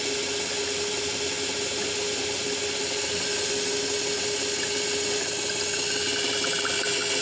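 Red Sea ReefBot's small pump running with a steady hum while water runs through it, flushing the cleaning chamber. A few faint ticks come near the end.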